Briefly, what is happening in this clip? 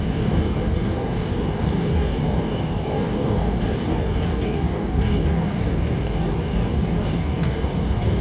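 Driverless Alstom Metropolis metro train of Budapest's M4 line running through a tunnel, heard from inside the carriage: a steady loud rushing rumble with a low hum and a few faint clicks.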